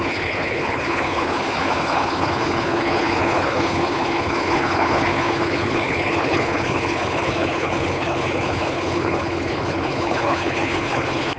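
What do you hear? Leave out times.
Heavy diesel engine idling steadily, consistent with the stopped freight train's diesel-electric locomotive, under the talk of a crowd of onlookers.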